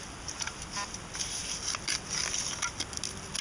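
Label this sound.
pinpointer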